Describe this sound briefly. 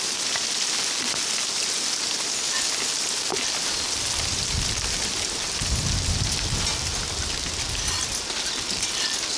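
A wooden spoon stirring and scraping food in a metal frying pan, with scattered small clicks and knocks, over a steady hiss.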